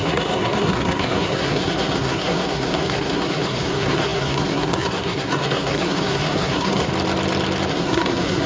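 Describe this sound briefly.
Square-body Chevy mud truck's 413 cubic-inch V8 with open headers idling steadily.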